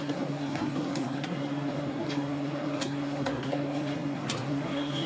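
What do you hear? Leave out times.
A steady low mechanical hum, with a scatter of sharp clicks and scrapes from a metal spatula and tongs working paranthas on a large iron tawa.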